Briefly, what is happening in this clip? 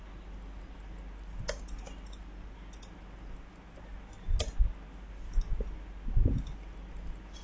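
Irregular clicks of a computer mouse and keyboard, with a few louder low thumps, over a steady low hum.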